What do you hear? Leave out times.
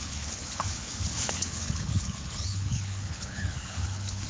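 Dry grass and reed stalks rustling against a handheld microphone.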